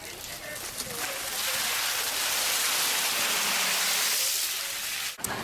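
Ice water pouring and splashing, a steady hiss lasting about three seconds, with a few voices just before it.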